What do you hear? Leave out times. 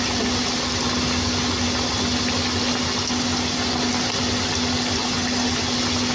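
Onion pakoras deep-frying in hot oil in a kadhai: a steady sizzle with a few small pops.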